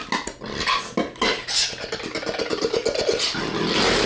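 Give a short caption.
Piccolo played with extended, mostly non-pitched techniques.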